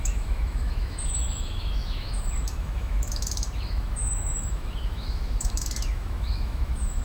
cologne, stadtgarten, gehweg nord, parkbank
auf gehweg an parkbank stehend -
stereofeldaufnahmen im juni 08 - nachmittags
project: klang raum garten/ sound in public spaces - in & outdoor nearfield recordings